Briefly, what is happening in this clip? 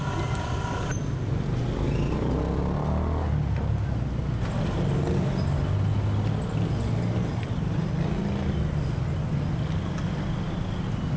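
Road traffic: vehicle engines running steadily.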